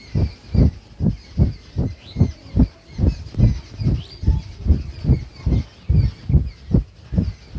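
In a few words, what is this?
thumps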